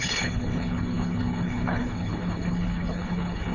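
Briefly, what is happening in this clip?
Metal fork clinking against a ceramic serving platter.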